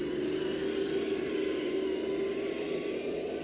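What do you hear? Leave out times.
Electric motor and geartrain of a Traxxas TRX-4 scale RC crawler whining under throttle.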